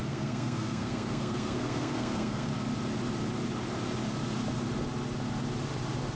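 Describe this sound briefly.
Twin outboard motors driving a fishing boat at speed: a loud steady engine hum with wind and rushing water.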